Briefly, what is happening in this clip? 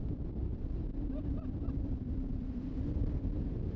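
Strong gusting wind buffeting the microphone, a loud, steady low rumble.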